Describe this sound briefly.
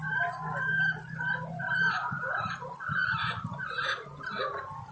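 Chickens clucking.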